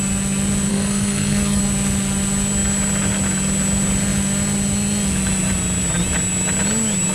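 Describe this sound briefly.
Drone's electric motors and propellers humming steadily, with a thin high whine above.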